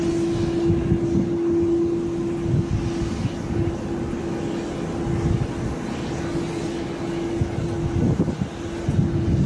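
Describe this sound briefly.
Distant aircraft engines running at an airport, a steady drone with a constant hum, overlaid by an irregular low rumble of wind buffeting the microphone.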